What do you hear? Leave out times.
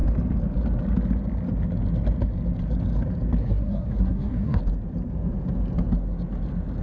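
An HO-scale model train running along its track, heard close up from a camera riding on the train: a steady whirring running noise.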